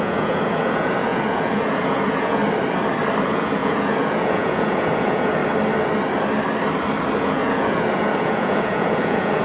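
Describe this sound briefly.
Hand-held gas torch blowing a steady, loud roaring rush as its flame is played along a hanging glass cane to heat it during the pull, the tone of the rush sweeping slowly up and down as the torch is moved.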